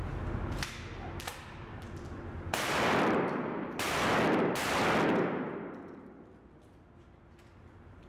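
Pistol shots echoing in an indoor range: two sharp cracks about half a second in, then three loud shots between about two and a half and five seconds in, each trailing off in a long echo.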